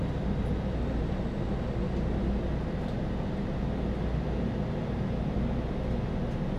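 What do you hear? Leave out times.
Steady rumble and hum of a Taiwan High Speed Rail 700T train running slowly into a station, heard from inside the carriage.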